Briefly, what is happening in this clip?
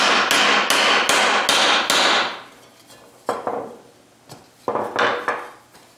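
Blue teardrop shaping mallet beating 16-gauge cold-rolled steel sheet down into a sandbag, roughing in a fender shape.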